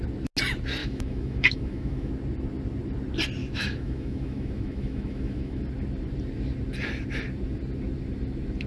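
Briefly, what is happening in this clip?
Rottweiler whimpering in short, high-pitched cries, many times over, as it grieves over its dead brother. Under it runs the steady low rumble of a car cabin on the move.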